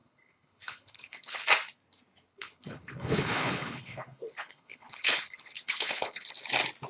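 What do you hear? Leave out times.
Hockey card pack wrapper being torn open and crinkled by hand: several short crackling rustles.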